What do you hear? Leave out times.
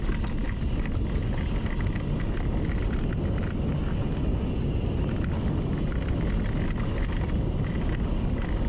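Mountain bike ridden at speed on a trail: wind buffeting the microphone over tyre and drivetrain noise, with a continuous rattle from a broken bottle cage on the frame.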